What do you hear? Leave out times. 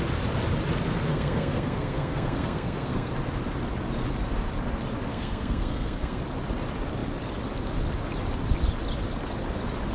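Volcanic hot spring boiling hard: a steady, loud bubbling and churning of water with steam venting from the vent.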